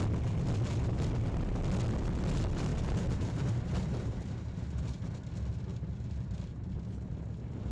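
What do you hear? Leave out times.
Steel roller coaster train running along its track, heard on board: a loud low rumble of wheels on the rails with wind rushing over the microphone.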